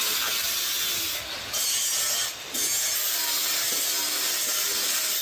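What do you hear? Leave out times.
Handheld electric angle grinder with an abrasive disc grinding the inside of a sheet-iron karahi pan: a continuous, hissing metal-on-abrasive sound over the grinder's motor, with small changes in level as the disc is moved across the pan.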